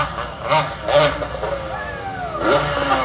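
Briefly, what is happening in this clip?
Motocross bike engine revving as it climbs, its pitch rising and falling, mixed with indistinct voices.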